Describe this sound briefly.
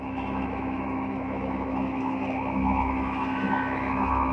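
Wood planing machines running.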